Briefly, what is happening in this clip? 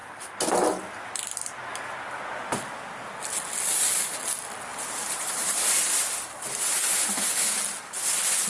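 Packing being handled: the styrofoam top scraping as it is lifted out.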